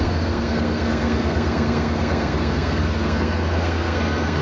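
Steady drone of a ship's engine-room machinery: a constant low hum with thin steady tones above it.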